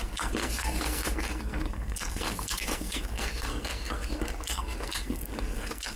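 Two people chewing and biting on deep-fried goat meat and rice: irregular crunching clicks and mouth sounds.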